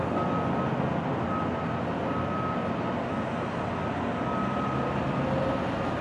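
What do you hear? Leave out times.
Caterpillar hydraulic excavators' diesel engines running under load, a steady dense rumble.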